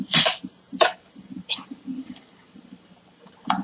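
A few isolated clicks of computer keys, four or so spread out: one about a third of a second in, two more about a second apart after it, and a last one near the end.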